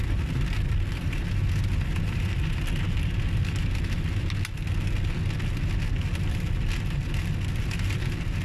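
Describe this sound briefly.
Car cabin noise while driving on a wet motorway: a steady low rumble of engine and tyres, with the hiss of rain and wet road.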